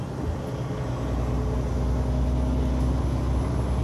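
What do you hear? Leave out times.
Heavy truck's diesel engine and road noise heard from inside the cab while driving. The engine note is steady with a faint high whine that slowly climbs.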